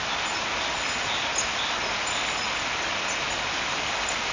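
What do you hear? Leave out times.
Outdoor waterside ambience.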